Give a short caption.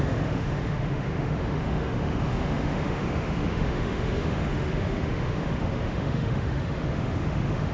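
City street traffic.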